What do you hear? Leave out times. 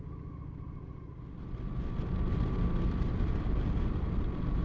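Motorcycle engine running at a steady road speed, with road and wind noise.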